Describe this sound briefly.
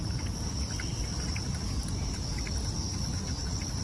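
Steady, high-pitched insect chorus, with a low rumble underneath.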